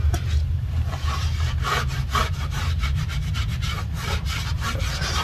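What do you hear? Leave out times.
Cloth rag wiping gear oil off the metal of an open truck rear differential housing: a run of irregular rubbing and scratching strokes, over a steady low hum.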